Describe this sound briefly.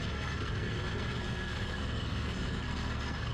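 Volvo 235EL excavator's diesel engine running steadily, with thin hydraulic whines over a strong low drone.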